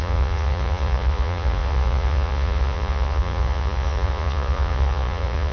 Pontop Pike transmitting station, County Durham, UK - Pontop Pike transmitting station
Recording facing Pontop Pike transmitting station. Sound of generator in station, birds and cars on road in distance. Recorded on Sony PCM-M10.
Stanley, UK, 24 August 2016, 20:00